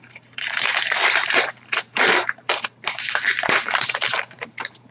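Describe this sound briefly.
Foil wrapper of a Fleer Retro hockey card pack being torn open and crinkled by hand.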